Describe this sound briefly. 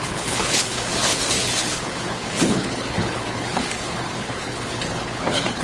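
Knives chopping sundae (Korean blood sausage) on cutting boards: repeated, irregular knocks of the blades striking the boards, over a busy background din.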